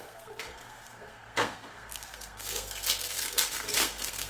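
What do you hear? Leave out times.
Plastic trading-card pack wrapper crinkling and tearing open by hand.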